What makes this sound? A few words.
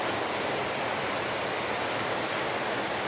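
stream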